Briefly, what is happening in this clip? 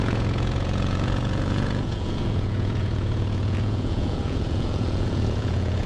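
Harley-Davidson Heritage Softail's V-twin engine running steadily at highway cruising speed, heard from a camera mounted on the bike with wind rushing past.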